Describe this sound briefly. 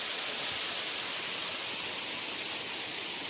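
Stream water rushing and splashing over rocks, a steady, unbroken rush.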